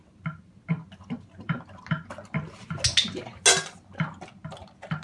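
Australian shepherd lapping water from a stainless steel bowl, about two laps a second, with two louder, splashier laps a little past three seconds in.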